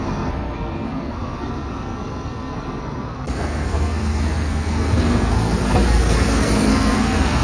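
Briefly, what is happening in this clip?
Diesel double-decker buses moving off and driving past, their engine note rising and falling.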